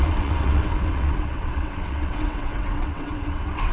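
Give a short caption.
Motorcycle engine running steadily while riding, with a constant low rumble and a steady hum.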